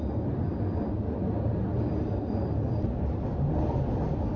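Steady, loud rumble of a moving passenger train heard from inside the carriage.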